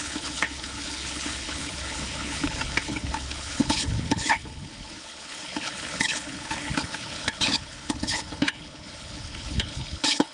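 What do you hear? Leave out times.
Hand mixing chopped onions, garlic and spices in an aluminium handi: wet squishing and stirring over a steady hiss, with many sharp clicks and knocks against the pot's metal sides.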